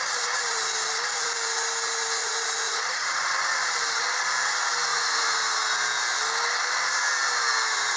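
Angle grinder grinding down weld beads on a steel patch panel: a steady grinding hiss with the motor's whine dipping and rising slightly as the disc is pressed into the metal.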